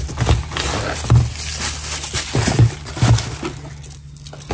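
Metal pillow-ball end links with heim-joint rod ends being handled and knocked against each other and the workbench: irregular clinks and knocks, the sharpest about a second in, over a steady low hum.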